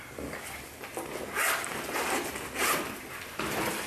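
A black fabric backpack being packed and handled: rustling of cloth, with short zipper strokes about one and a half seconds in and again near three seconds.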